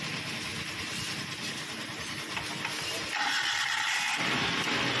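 Maruti Suzuki Alto's three-cylinder petrol engine being started: it catches and flares up about three seconds in, then settles into a fast idle. The high idle is the freshly cleaned throttle body's idle speed control valve now working properly, before the idle is set back to 600–800 rpm.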